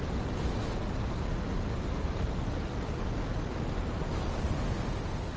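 A steady, loud, even hiss that fades out near the end.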